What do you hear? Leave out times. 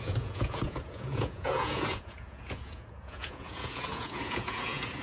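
Irregular scraping and rustling of hands and tools on a large cardboard carton, with small metallic clicks and clinks from pliers prying out the carton's staples.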